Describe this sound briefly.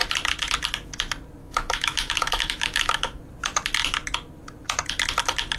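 Touch-typing on a custom Alice-layout mechanical keyboard (BMEK Alice x HHKB) with lubed Holy Panda tactile switches on an aluminium plate and GMK ABS keycaps.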